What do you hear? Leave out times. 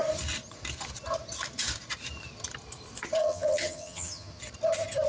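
A sheet of sulfite paper being folded and pressed flat by hand on a wooden tabletop: faint rustles, crinkles and light taps.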